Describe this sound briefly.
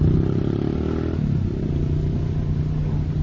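Komatsu hydraulic excavator's diesel engine working under load as the machine swings and digs, with a steady pitched engine hum.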